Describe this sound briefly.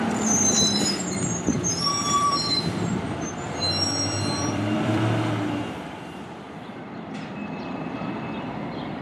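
Diesel garbage trucks driving slowly past, engines running with a rumble that swells as one passes close. Its engine note rises and falls as it goes by. Brakes squeal several times, and there are short air-brake hisses.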